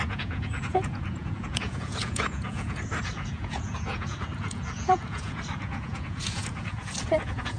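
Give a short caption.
A dog panting with its mouth open, close to the microphone, with a few brief short sounds in between.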